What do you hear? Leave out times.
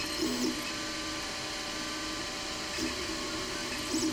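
A 3D printer running a print: a steady motor hum with shifting tones that start and stop as the print head moves.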